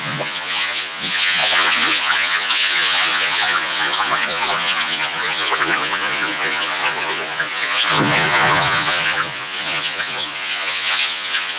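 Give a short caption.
Canoe paddle blade held in the water alongside a moving canoe for static draw and pry strokes, with water rushing and trickling past the blade. Now and then it swells into a louder swish as the blade is set or moved.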